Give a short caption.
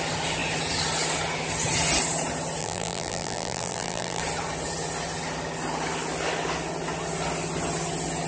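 Single-side tarpaulin welding machine running with a steady hum and hiss.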